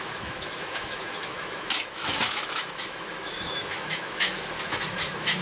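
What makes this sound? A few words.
metal parts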